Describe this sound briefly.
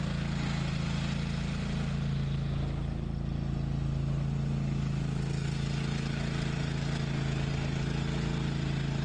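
A few scraping knocks of a shovel in dirt.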